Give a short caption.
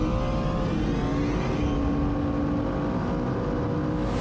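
BMW S1000RR superbike's inline-four engine at high revs, its pitch rising and falling with throttle and gear changes.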